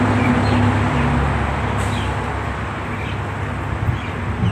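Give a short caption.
Outdoor ambience.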